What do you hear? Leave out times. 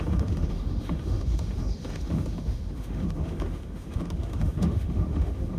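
Kayak being paddled.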